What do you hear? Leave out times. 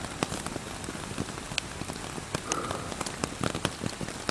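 Steady rain falling on a tarp shelter.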